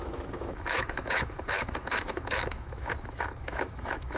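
Hand ratchet with an 8mm socket clicking as it is swung back and forth, backing out an engine-cover bolt: quick sharp clicks about two to three a second, starting about a second in and cutting off abruptly near the end.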